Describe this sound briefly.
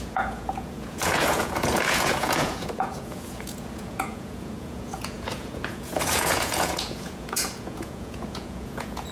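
Plastic bag rustling as ravioli are taken out, with light clicks and taps as the pieces are set down in a glass baking dish, in irregular bursts.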